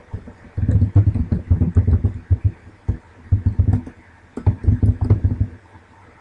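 Typing on a computer keyboard: quick runs of keystrokes heard as low thumps with some sharp clicks, in several bursts with short pauses, quieter near the end.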